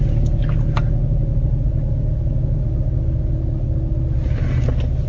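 The 2013 Toyota RAV4's 2.5-litre four-cylinder engine idling in park, heard from inside the cabin as a steady low rumble with a faint steady hum above it. There are a few faint clicks about half a second in.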